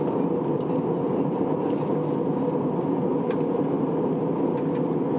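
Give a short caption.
Steady in-flight cabin noise of an Airbus A321 airliner: the even roar of engines and airflow over the fuselage, heard from a window seat, with a few faint ticks.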